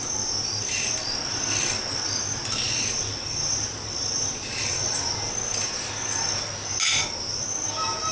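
Hand peeler scraping the skin off a cucumber in soft, repeated strokes, over a steady high-pitched trill. A sharp click about seven seconds in.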